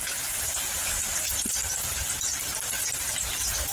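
Potato kachoris deep-frying in hot oil in a steel kadhai: faint sizzling with scattered small crackling pops. This is the second fry that makes them crisp.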